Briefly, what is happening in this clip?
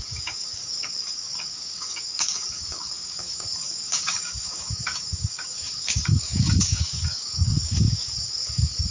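Steady high-pitched chorus of insects.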